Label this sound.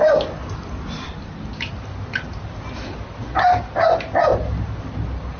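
dog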